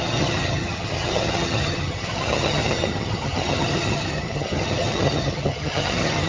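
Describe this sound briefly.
Amtrak passenger train passing close by.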